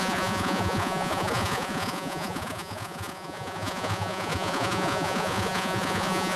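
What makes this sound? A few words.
waves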